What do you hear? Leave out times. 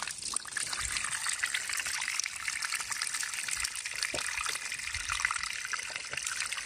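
Spring water trickling and splashing from the mouth of a plastic pipe into cupped hands.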